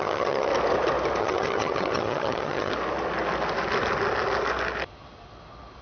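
Garden-railway model train rolling past close by, its coaches' wheels rattling and clicking rapidly on the track. The sound cuts off suddenly about four and a half seconds in, leaving only a faint steady background.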